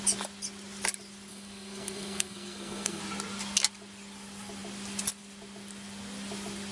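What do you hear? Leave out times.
Sharp clicks and small handling noises as crimped wire connectors are pushed onto the terminals of a small microswitch.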